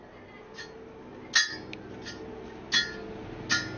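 A hammer striking metal in a steady rhythm: five ringing clinks, about one every three-quarters of a second, the second the loudest.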